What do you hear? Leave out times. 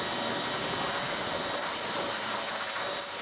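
Pressure washer spraying water in a steady hiss.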